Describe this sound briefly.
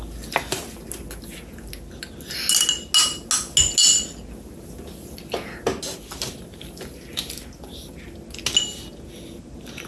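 A metal fork and spoon clinking against a small glass cup and a plate.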